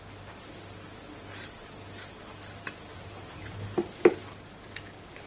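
Small craft scissors snipping excess leather in a few faint cuts, then two knocks about three and a half seconds in as the scissors are set down on the cutting mat.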